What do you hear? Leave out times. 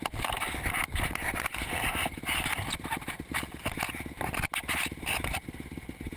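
Dirt-bike engine idling steadily.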